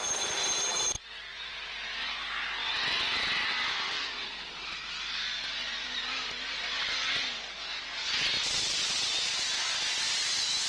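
A helicopter's turbine whine for about the first second, cut off abruptly. Then a Lancia Delta HF Integrale rally car running hard on a gravel stage: engine note under a rushing noise of tyres and stones, getting louder near the end.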